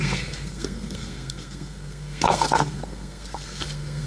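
Sliced carrots being laid by hand over meat and cabbage in a clay pot: a short rustling clatter about two and a half seconds in, with a few lighter clicks, over a low steady hum.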